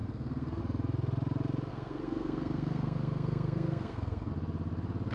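Royal Enfield Bullet 500's single-cylinder engine pulling away and accelerating, its pitch rising. It dips briefly about one and a half seconds in, runs loudest until about three and a half seconds in, then drops back as the throttle eases.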